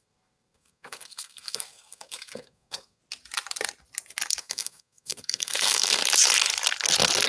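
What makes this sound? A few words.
card pack wrapper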